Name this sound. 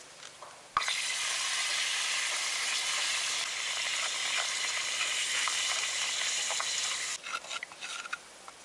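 pouring water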